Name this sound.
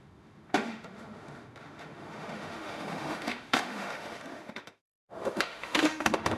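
skateboard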